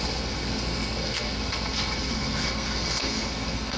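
A few light, unevenly spaced clicks and ticks from handling a fence charger's circuit board and plastic case, one sharper click about three seconds in, over a steady low hum.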